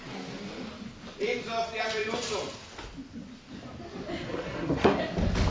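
Voices speaking indistinctly, with a heavy, low thump near the end.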